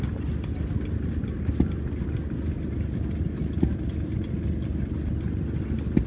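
Six-cylinder air-cooled Ruston Hornsby diesel engine idling with a steady low rumble. A short sharp knock sounds about every two seconds.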